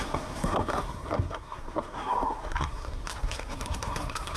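Footsteps crunching on a dirt road, an uneven run of short scuffs and knocks.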